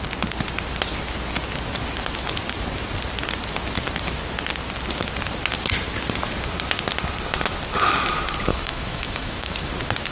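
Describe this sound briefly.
Small wood fire crackling, with irregular sharp pops and snaps.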